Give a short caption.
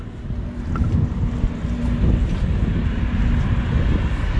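Wind buffeting the microphone while moving, a steady low rumble.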